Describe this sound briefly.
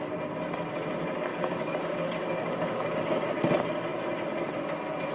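Automatic bag emptying machine running.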